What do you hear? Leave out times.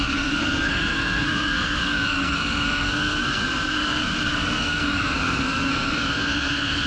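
FPV quadcopter's brushless motors and propellers on a 6S battery, heard from its onboard camera: a steady multi-tone whine that rises and falls in pitch as the drone flies.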